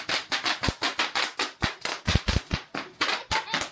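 Bubble wrap popping under running feet: a rapid string of sharp pops, about six a second, that stops just before the end.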